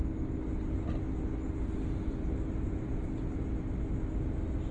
全家超商-枋寮臨海店, Fangliao Township - At the junction
Late night on the street, Traffic sound, In front of the convenience store
Fangliao Township, Pingtung County, Taiwan